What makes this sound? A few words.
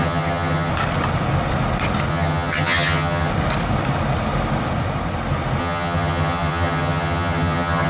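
ladle and pot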